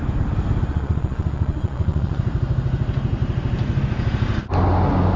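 Small motorcycle engine running while riding, a fast, even exhaust pulse. It breaks off for an instant near the end and carries straight on with more hiss.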